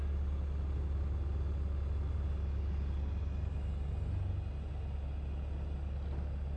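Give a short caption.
Bobcat S175 skid-steer loader's diesel engine running steadily under load, slowly pushing a grain drill up the trailer ramps.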